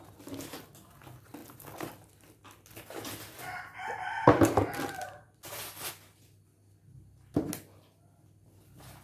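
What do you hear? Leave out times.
Groceries being set down on a wooden counter.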